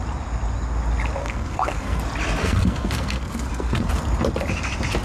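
Hooked crucian carp splashing and thrashing at the surface while being played in on the rod: a run of short, irregular splashes and water slaps.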